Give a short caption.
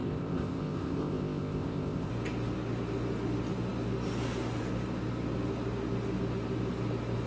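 A steady mechanical hum, like a fan or similar appliance running, fills a small room. Over it come a few short taps and clicks from eating at the table, with a spoon and fingers against a plate and bowl.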